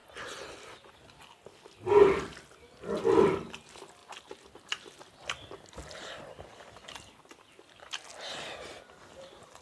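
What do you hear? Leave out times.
Close-miked eating sounds from people eating rice and fish curry with their hands: chewing and mouth noises mixed with fingers working the rice on steel plates, in irregular bursts.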